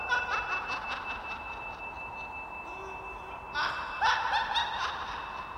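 A woman laughing in two bouts, a short one at the start and a louder one about three and a half seconds in.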